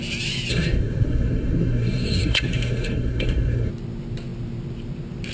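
Handling noise from work on a bicycle twist-shift lever: two short scraping rustles and one sharp click a little under two and a half seconds in, over a steady low hum.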